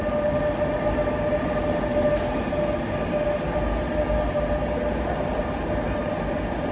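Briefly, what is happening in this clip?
NS intercity train's yellow-and-blue coaches rolling slowly past along the platform, a steady rumble with a steady whine over it.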